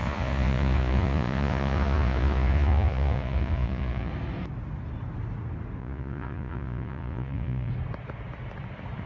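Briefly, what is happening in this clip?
Street noise picked up by a phone microphone, with road traffic and a low rumble.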